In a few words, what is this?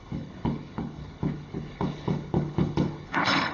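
spoon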